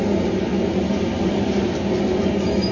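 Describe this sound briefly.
A steady low hum of running workshop equipment, with scattered light metal clinks as small hand-forged tongs are handled at the anvil.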